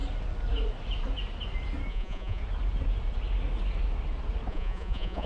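Rural outdoor ambience: faint, high-pitched chirping over a steady low rumble, with no speech.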